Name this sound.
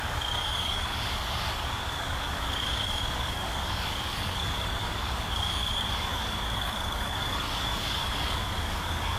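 insect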